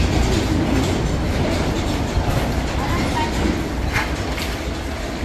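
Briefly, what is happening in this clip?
Wind buffeting the microphone.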